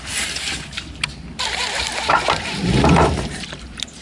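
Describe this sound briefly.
Handling noise from a baitcasting rod and reel being worked in a boat: scattered sharp clicks and short rushes of noise.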